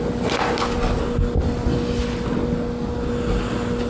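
Steady low hum of a quiet room, with a brief rustle about half a second in and two soft low thuds about one and a half seconds in, as a person moves with a large book in hand.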